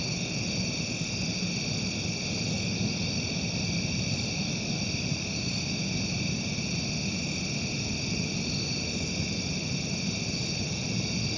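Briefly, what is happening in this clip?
Steady chorus of night insects, a constant high shrilling with a faint even pulse, over a low steady rumble.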